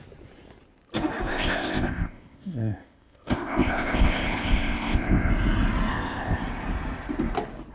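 Lada 2105's carbureted engine being cranked on the starter twice: a short try of under two seconds, then a longer one of about four seconds that dies away near the end. The engine is hard-starting; the owner blames a carburetor that isn't working right and a leaking accelerator pump.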